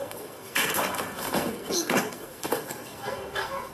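Plastic ride-on toy car clattering and knocking as it is driven over a hard tiled floor toward the camera. The knocks start suddenly about a second in, and a child's voice sounds briefly amid the clatter.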